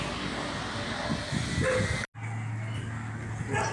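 A dog barking a few short times over steady background noise. The sound drops out for a moment just past halfway, and a low steady hum follows.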